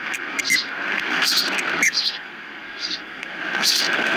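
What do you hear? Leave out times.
Ospreys calling: a long, irregular run of short, high-pitched chirps, with two brief lulls, over a steady background hiss.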